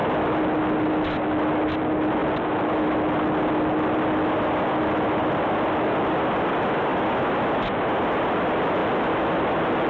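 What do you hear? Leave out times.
Radio-controlled model airplane's engine running steadily, heard loud from a camera riding on the plane in flight, under a heavy rush of noise.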